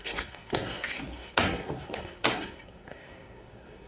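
A handful of sharp knocks and clicks, about six over the first two and a half seconds at uneven spacing, then only a quiet room hush.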